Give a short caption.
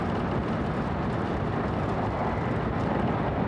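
Steady running noise of a 700 series Shinkansen train at speed, heard inside the passenger car: an even rumble and rush that holds level throughout.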